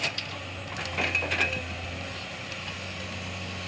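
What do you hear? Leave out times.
Hydraulic excavator's diesel engine running steadily while its bucket dumps sand and gravel into a steel tipper truck body.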